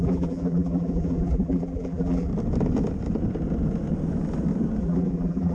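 Luge cart's wheels rumbling steadily over a paved track at speed, with a few short knocks.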